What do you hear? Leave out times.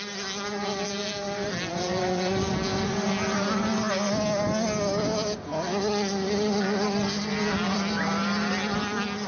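Off-road motorcycles racing on a beach sand track, their engines revving up and down as they ride the course at a distance.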